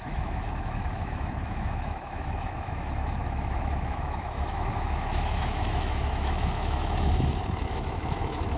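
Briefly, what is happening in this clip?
Diesel engine of a heavy road-construction machine running steadily, with a strong low rumble.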